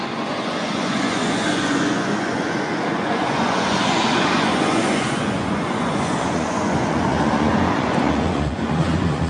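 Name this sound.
tram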